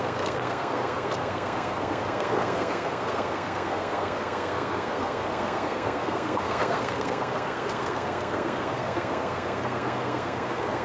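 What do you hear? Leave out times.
Shallow river riffle rushing steadily over stones.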